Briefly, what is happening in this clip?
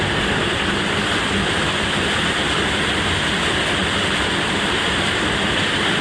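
Torrential rain falling on a conservatory roof, heard from inside: a loud, steady hiss that does not let up.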